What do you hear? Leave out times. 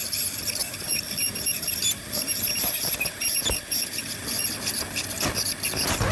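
Ultrasonic dental scaler whining at a steady high pitch, with its tip scraping and clicking against a poodle's teeth as it chips off tartar.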